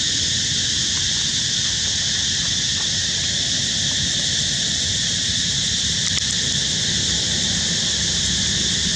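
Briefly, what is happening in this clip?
A loud, unbroken chorus of insects: a steady high-pitched buzz.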